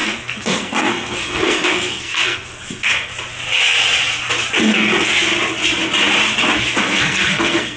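Pocket bully puppies play-fighting and tugging at a plastic container on a concrete floor: scattered knocks, scrapes and rattles of plastic, with scampering paws and puppy vocalising. The sound is busiest around the middle.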